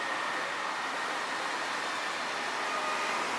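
Steady city street ambience: a constant wash of traffic noise.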